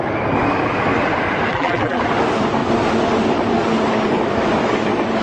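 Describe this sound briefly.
Japanese commuter train running.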